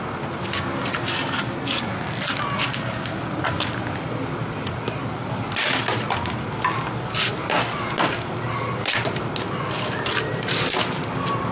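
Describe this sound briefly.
Bolo machete of truck spring steel chopping into a small tree branch: a series of sharp, irregular strikes.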